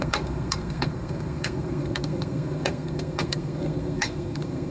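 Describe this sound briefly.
Small dry construction-timber kindling crackling and snapping as it starts to catch in the firebox of a cast refractory-concrete batchbox rocket burner.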